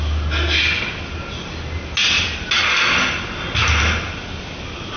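Four hard, breathy exhales from an athlete catching her breath between lifts, the last three in quick succession, over a low steady hum.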